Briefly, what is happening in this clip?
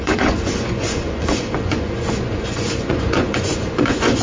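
Small scattered clicks, taps and rubbing as an inlay strip is slid along and pressed into the groove of an aluminium stair nosing by hand.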